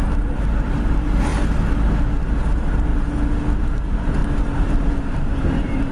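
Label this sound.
car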